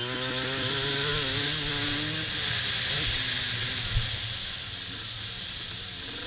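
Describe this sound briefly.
Dirt bike engine revving up and down again and again as the bike is ridden, shifting and backing off the throttle.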